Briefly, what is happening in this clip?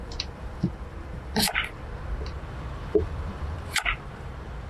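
Kitchen knife cutting through small potatoes and striking a wooden cutting board.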